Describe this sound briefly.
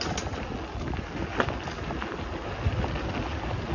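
Specialized Stumpjumper mountain bike riding a dirt singletrack.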